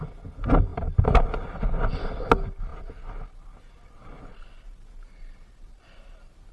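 Enduro motorcycle running over rough ground, with a cluster of loud knocks and clatter about a half to two and a half seconds in, then settling to a quieter, steady run.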